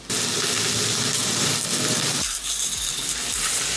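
Smashed baby potatoes and onions sizzling in hot oil in a copper pan, with a wooden spatula stirring them. The sizzle starts abruptly about a third of a second in.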